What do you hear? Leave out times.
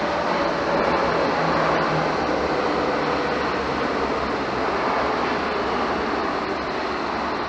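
Munich U-Bahn train pulling into an underground station and braking: a steady rumble of wheels on rails, with a motor whine that falls slowly in pitch as the train slows.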